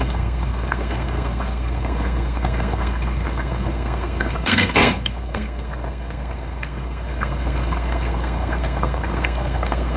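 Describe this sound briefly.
Pot of spicy chicken stew bubbling steadily at a simmer. A few sharp clinks and knocks sound against the pot.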